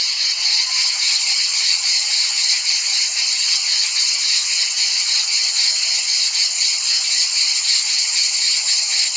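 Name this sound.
insects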